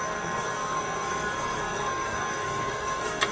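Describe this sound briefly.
Acer 1440V precision lathe running steadily with a constant whine and hum from its 3 HP Leeson spindle motor.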